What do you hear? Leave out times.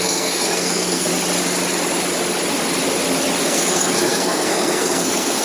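Search-and-rescue helicopter hovering low overhead: loud, steady rotor and turbine noise with a constant hum.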